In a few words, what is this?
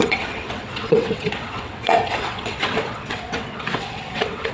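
bones in pot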